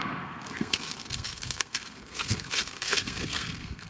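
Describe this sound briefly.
Firecrackers going off: scattered, irregular sharp cracks and pops.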